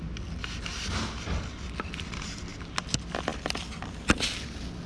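Scattered plastic clicks and knocks from the cordless vacuum being handled and its dust bin opened to show the dirt collected, with one sharp click about four seconds in, over a steady low hum. The vacuum motor is off.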